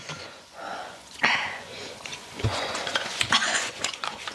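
Short, breathy sniffs and coughs from people whose noses and throats are burning after eating an extremely hot chili chip.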